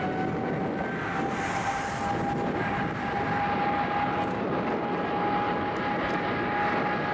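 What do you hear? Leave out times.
Jet airliner engines spooling up.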